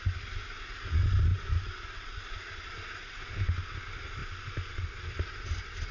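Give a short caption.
Car-wash pressure-washer lance spraying water over a car: a steady hiss of the jet, with irregular low thuds as water and handling knock near the camera.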